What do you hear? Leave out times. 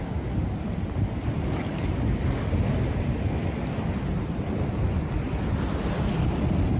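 Small sea waves breaking and washing up a sandy shore, a steady rush of surf, with wind rumbling and buffeting on the phone's microphone.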